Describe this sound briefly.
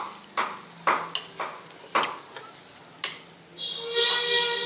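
A metal spoon and fork clinking and scraping against a ceramic plate as a noodle dish is stirred and mixed, in many quick, irregular knocks.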